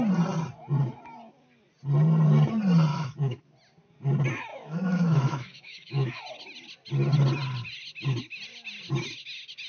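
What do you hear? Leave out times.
Lions roaring in a bout.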